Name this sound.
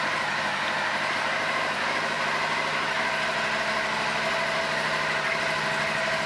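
motorcycle engine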